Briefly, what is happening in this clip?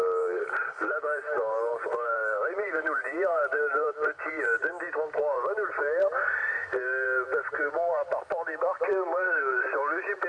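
A station's voice received on a Yaesu FT-450 transceiver in lower sideband on CB channel 27, talking without pause through the radio's speaker with a narrow, band-limited sound.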